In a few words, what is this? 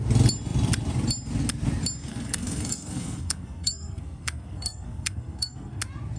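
lighter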